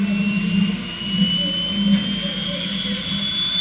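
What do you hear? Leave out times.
Pulling tractor's supercharged engine idling with a steady low throb.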